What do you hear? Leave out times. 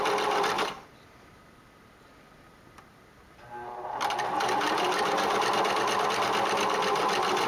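Singer Merritt 1802 electric sewing machine stitching fabric.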